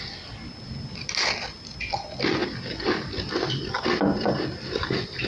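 Someone chewing a bite of a chocolate alfajor with hard cookie layers: irregular crunching and crackling, loudest about one and a half seconds in and again around four seconds.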